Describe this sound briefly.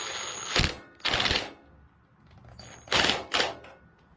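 Cordless driver run on the valve spring of a small Tecumseh OHV engine head.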